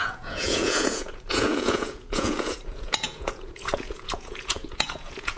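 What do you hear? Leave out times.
Close-miked chewing of soft rice with tomato and scrambled egg: wet mouth sounds and lip smacks with many irregular small clicks, going on without a break.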